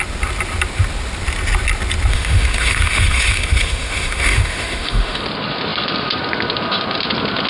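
Water lapping, with wind rumbling on the microphone, filmed low over a lake. About five and a half seconds in, it cuts to a campfire crackling and popping.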